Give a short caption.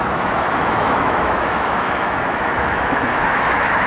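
Steady motorway traffic: heavy lorries and cars rolling past, a continuous tyre-and-engine road noise that swells gently as each vehicle draws close.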